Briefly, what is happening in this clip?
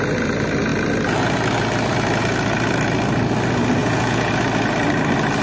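Diesel engines of a farm tractor and a road roller running steadily.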